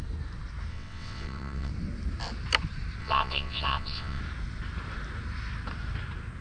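Wind rumbling on the microphone at an open field, steady throughout. There is a sharp click about two and a half seconds in and a brief faint voice just after it.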